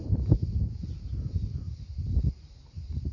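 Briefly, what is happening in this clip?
Steady high-pitched chorus of insects.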